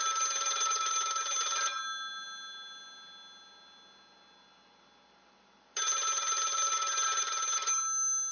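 Telephone bell ringing twice: two rings of rapid bell strikes, each about two seconds long, starting about six seconds apart, each fading away after it stops.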